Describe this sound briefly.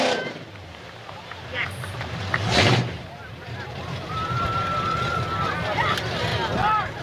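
Lifted 1982 Chevy pickup's engine revving hard during a truck pull.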